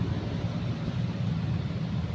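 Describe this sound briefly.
Street traffic: car and motor scooter engines running in slow, queued traffic, a steady low hum over general street noise.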